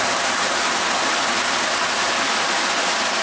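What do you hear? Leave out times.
Steady rushing and splashing of a fountain: a vertical water jet falling into its basin and water spilling over a long ledge into a shallow pool.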